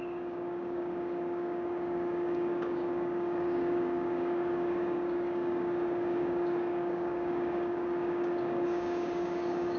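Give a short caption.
Steady electrical hum of a red JR West local electric train standing at the platform.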